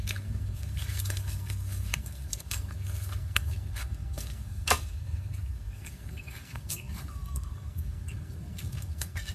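Scattered crackles and snaps of dry twigs and leaves being disturbed in undergrowth, with one sharper click about halfway through, over a steady low hum.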